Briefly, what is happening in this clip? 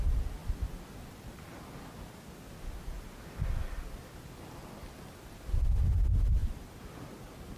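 Handling noise from a handheld video camera being moved over a table: five low rumbling bumps, the last two the longest and loudest, over a steady hiss.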